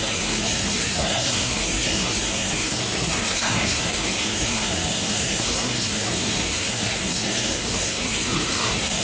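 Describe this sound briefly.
Shower water running: a steady, even hiss.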